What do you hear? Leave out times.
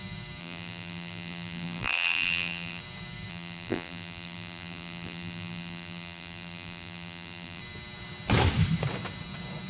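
A Marucci baseball bat hitting pitched balls.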